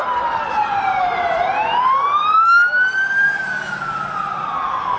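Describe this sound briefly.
Several emergency-vehicle sirens wailing at once, their rising and falling sweeps overlapping.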